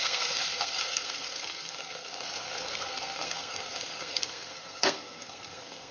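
Green coriander-mint paste sizzling as it hits hot oil in a pot, loudest at first and slowly dying down. A single sharp knock about four and a half seconds in.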